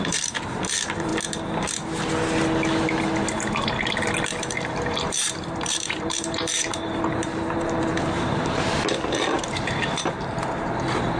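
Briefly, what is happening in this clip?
Hand ratchet clicking in short, irregular runs as it turns a cap-type oil filter wrench to break loose and unscrew a motorcycle's oil filter, over a steady hum.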